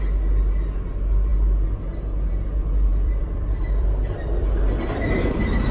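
Eurotunnel shuttle train running through the Channel Tunnel, heard from inside a car carried aboard: a steady, deep rumble.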